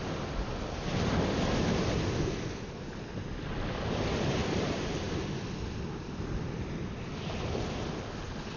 Unnamed Road, Gdańsk, Polska - Mewia Łacha
This sounds were recirding during the soundwalks organised during the project: Ucho w wodzie.( Ear in the water.) This is a place of nature reserve, where normally walks are forbidden, but walked there with guardes who watched out the birds nests.
Gdańsk, Poland, 18 June, ~13:00